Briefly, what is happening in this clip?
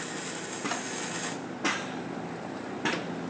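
Two ABB IRB 1600 robots MIG welding: the crackling hiss of the welding arcs comes in several runs that start and stop abruptly.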